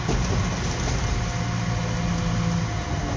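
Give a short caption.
Running noise of a train heard from inside the carriage: a continuous rumble with a faint steady hum. It is heavier and bumpier.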